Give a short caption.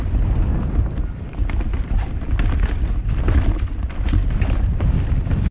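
Wind buffeting a helmet-mounted camera's microphone on a fast downhill ride, with rattling and knocks from the bike running over rough ground.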